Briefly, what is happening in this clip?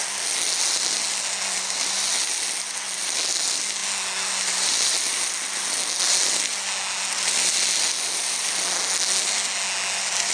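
EGO Power+ battery brush cutter running at a steady speed with a constant whirring hum.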